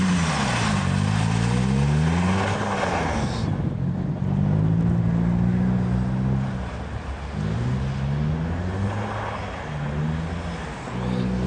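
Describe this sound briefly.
Opel Astra G Bertone's turbocharged 2.0-litre four-cylinder engine revving up and down over and over while the car spins donuts on snow.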